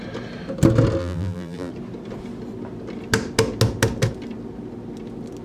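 Hard-boiled egg tapped against a countertop edge to crack its shell for peeling: one knock about half a second in, then a quick run of about five sharp taps near the middle.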